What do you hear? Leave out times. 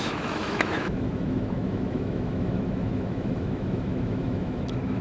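Outdoor vehicle and traffic noise.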